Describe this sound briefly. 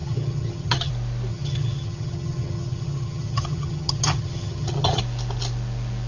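Computer keyboard typing: scattered, irregular key clicks with pauses between short runs, over a steady low hum.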